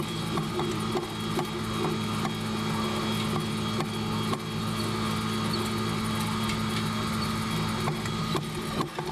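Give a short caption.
John Deere 7710 tractor's six-cylinder diesel engine running at a steady speed.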